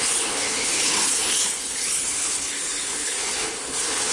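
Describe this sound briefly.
Electric motor of a radio-controlled model car whining, with tyre noise on concrete.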